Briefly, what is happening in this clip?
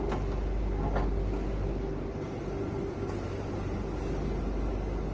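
Steady machinery hum with a low rumble and a few steady tones, with a handful of light metallic clinks as steel fence rails are handled and set on a concrete floor.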